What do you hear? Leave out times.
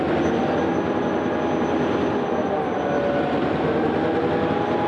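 Vintage Clyde-EMD diesel-electric locomotives working hard and crawling slowly uphill with a loaded grain train.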